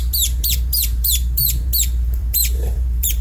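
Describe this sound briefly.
Pinky mouse squeaking.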